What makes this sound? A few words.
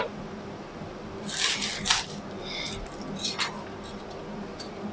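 knife cutting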